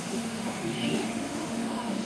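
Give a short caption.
Cordless T-blade hair trimmer running with a steady hum as it cuts hair close at the temple and sideburn of a fade.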